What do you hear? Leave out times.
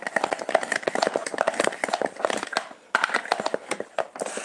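Plastic hand grater worked in quick strokes: a fast, continuous run of rasping scrapes.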